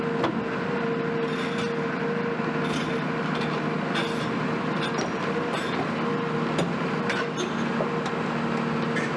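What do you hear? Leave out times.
Caterpillar 340F crawler excavator running and travelling on its tracks: a steady engine and hydraulic drone with a held whine.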